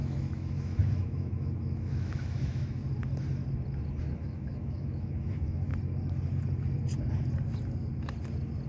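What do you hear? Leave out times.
An engine running steadily, a low droning hum that holds through the whole stretch without changing pitch.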